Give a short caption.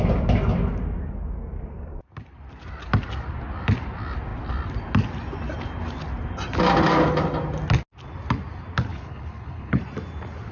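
A basketball being dribbled on an asphalt court.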